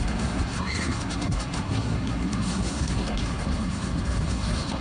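A black crayon scratching and tapping on watercolour paper in short strokes and dots, with one soft thump about one and a half seconds in, over a steady low hum.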